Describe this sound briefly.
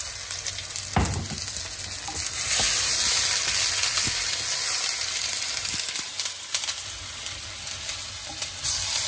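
Food frying in a pan.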